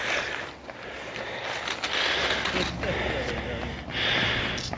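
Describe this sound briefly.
Footsteps and movement outdoors.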